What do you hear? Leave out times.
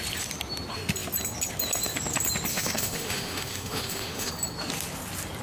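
A black Labrador retriever's paws crunching and rustling through dry leaf litter and twigs, with irregular sharp snaps and clicks.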